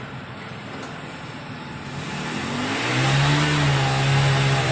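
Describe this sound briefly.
A motor vehicle passing on the street.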